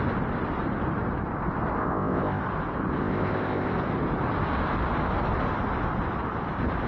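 Steady rushing wind noise buffeting the microphone, with no clear pitch or separate events.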